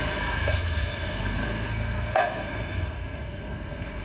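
A low steady rumble with one sharp knock a little past halfway.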